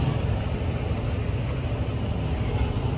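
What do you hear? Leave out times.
Steady low rumbling outdoor background noise, with no distinct event standing out.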